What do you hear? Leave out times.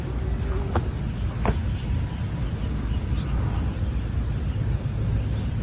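Steady high-pitched drone of an insect chorus over a low rumble of outdoor ambience.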